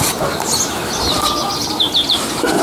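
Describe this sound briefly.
Pigeons cooing softly, with small birds chirping.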